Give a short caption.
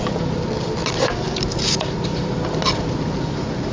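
Kitchen knife cutting red shallots on a thick round wooden chopping board.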